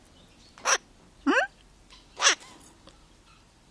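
Pet parrot giving short, high-pitched chirps, once about a second in and again near the middle, with a brief questioning 'mm?' in between.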